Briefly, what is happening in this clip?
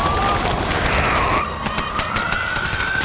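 Action-film battle soundtrack: repeated gunshots over a dense rushing din.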